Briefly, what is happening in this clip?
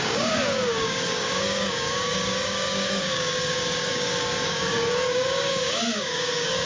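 Radio-controlled car's motor running steadily, its pitch rising and falling as the throttle is worked, heard from a camera mounted on the car.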